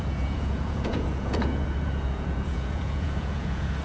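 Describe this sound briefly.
Jet airliner engines at a distance.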